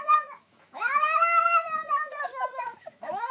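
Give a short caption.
Domestic cats making long, drawn-out weird meows.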